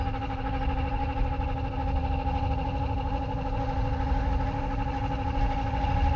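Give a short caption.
Vintage electric rack-railway train climbing, its motors giving a steady whine made of several held tones over a low rumble.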